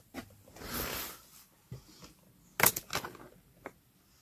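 Handling noise from the recording phone as it is moved and set down: a rustle about a second in, then a few knocks, the loudest and sharpest just under three seconds in.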